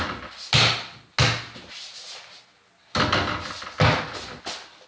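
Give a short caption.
Mini basketball thudding against an over-the-door hoop and the wooden door it hangs on.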